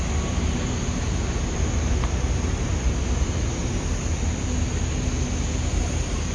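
Steady low rumble with an even hiss, the constant drone of a large docked cruise ship's machinery and ventilation.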